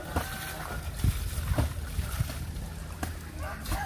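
Water splashing and sloshing as pond water is worked by hand around the tracks of a Kubota DC-70 combine harvester, with a few sharp knocks over a steady low rumble.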